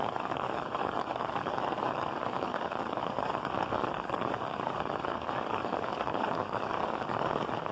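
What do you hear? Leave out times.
Heavy rain falling steadily on clay roof tiles, an even, unbroken hiss.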